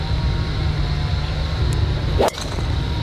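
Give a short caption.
A golf driver striking a teed ball.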